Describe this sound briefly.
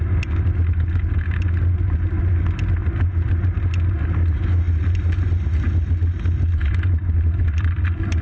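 Steady, loud low rumble of wind buffeting and road vibration picked up by a seat-post-mounted GoPro Hero 2 as the bicycle rolls along a paved road, with scattered small clicks.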